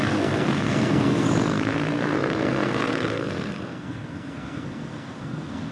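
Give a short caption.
Dirt-bike and supermoto motorcycle engines revving up and down as the bikes ride the circuit.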